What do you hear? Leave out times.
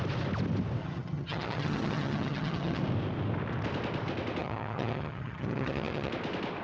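Continuous battle sound of rapid machine-gun and small-arms fire.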